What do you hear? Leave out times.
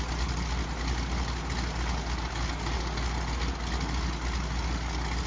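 Pratt & Whitney R-985 nine-cylinder radial engine idling steadily on a ground run after one of its cylinders was replaced.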